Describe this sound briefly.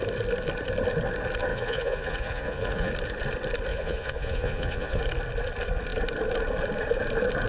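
Underwater sound picked up by a submerged camera: a steady muffled water rush with a constant hum running through it.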